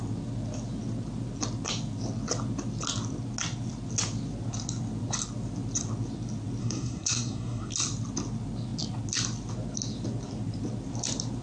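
A person chewing food close to the microphone, with irregular sharp wet mouth clicks, about a dozen of them, over a faint steady hum.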